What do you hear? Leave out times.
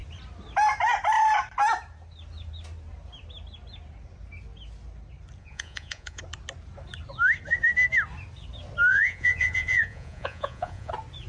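Burmese-Malay cross gamecocks clucking and calling.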